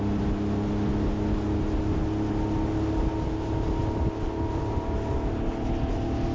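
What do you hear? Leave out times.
Boat's outboard motor running steadily under way, its pitch creeping slowly upward.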